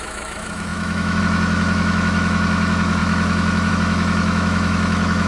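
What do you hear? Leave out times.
VW Polo 6N2's 1.4 16V four-cylinder petrol engine idling steadily.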